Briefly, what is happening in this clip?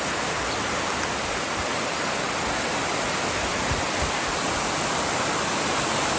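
Steady rushing of the swollen, fast-flowing River Creuse in flood.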